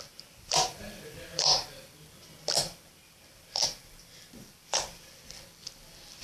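Fingertips poking clear-glue slime, each poke giving a sharp pop or click, about once a second, five strong pops and a fainter one near the end.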